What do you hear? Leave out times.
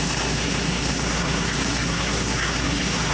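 Pressure washer jet hissing as it rinses cleaner off a car tyre and alloy wheel, over the steady hum of the pressure washer's motor.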